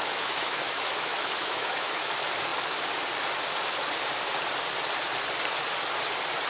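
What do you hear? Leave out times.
Water from an artificial rock waterfall falling steadily down its tiers into the pool.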